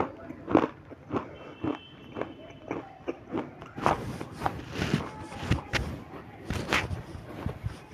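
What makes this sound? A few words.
chewing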